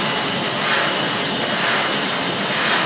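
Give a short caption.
Automatic sheet-fed die-cutting press running at production speed.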